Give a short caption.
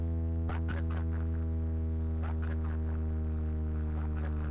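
A DJ sound system's speakers playing one loud, steady low bass drone with a stack of overtones, held without a break.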